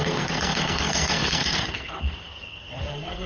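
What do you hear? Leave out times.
A chainsaw running in the background.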